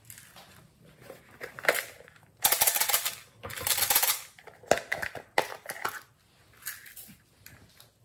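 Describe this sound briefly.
Small plastic containers clicking and clattering as they are handled, tapped and set down, with a few longer rattling stretches as beads, sequins and glitter are shaken out into a glass dish.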